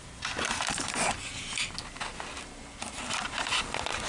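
Handling noise: a scatter of small clicks and knocks as the camera is picked up and moved toward the tube end, with a sharper click a little under two seconds in. Under it runs a faint steady low hum from the fluorescent fixture's ballast.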